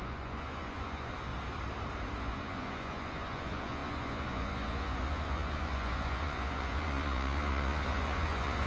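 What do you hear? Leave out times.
DAF CF75 diesel truck engine idling steadily.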